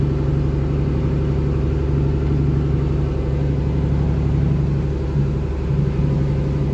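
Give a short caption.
Small fishing boat's engine running steadily under way, with water rushing past the hull.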